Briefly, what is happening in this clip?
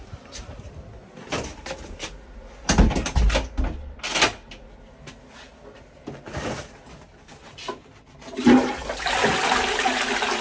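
Toilet flushing.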